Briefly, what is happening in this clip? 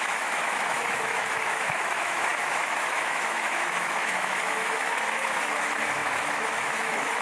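Audience applauding steadily and at length.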